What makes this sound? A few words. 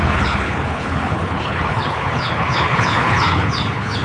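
birds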